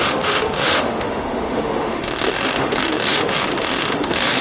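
Fishing reel ratcheting in rasping stretches as a hooked king salmon is played beside the boat: a short run in the first second, then a longer one from about two seconds in.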